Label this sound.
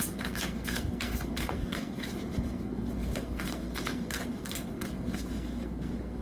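playing cards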